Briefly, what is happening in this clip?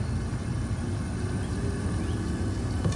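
Masala paste cooking down in a lidded frying pan: a low steady rumble with muffled sizzling under the glass lid.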